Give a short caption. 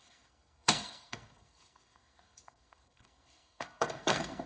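A heavy black walnut workpiece knocked and set down on a wooden workbench.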